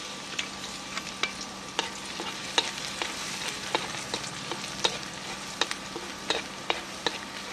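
Chopped garlic sizzling in hot soybean oil in a metal wok, a steady hiss with frequent sharp ticks and pops as a wooden spatula stirs it.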